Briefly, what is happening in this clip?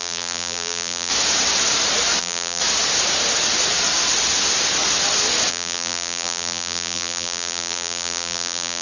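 Tall man-made waterfall: water sheeting down a multi-storey wall and splashing into the pool at its foot, a steady rushing hiss that never changes.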